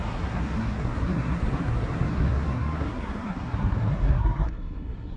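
Road traffic noise: a car on the road giving a steady rush of tyres and engine that swells a little, then cuts off suddenly about four and a half seconds in.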